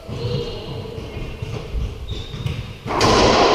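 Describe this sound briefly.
Racquetball serve in an enclosed court. A few soft bounces of the ball on the floor.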